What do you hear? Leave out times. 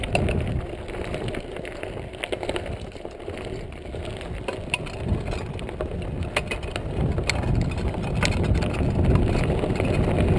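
Montague Paratrooper Pro mountain bike rolling along a gravel trail.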